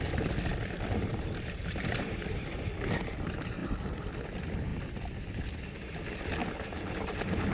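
Wind buffeting the microphone of a handlebar-mounted action camera, with mountain-bike tyres rumbling over a dirt track on a fast descent and occasional light knocks from the bike.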